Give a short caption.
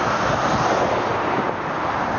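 Road traffic on a dual carriageway.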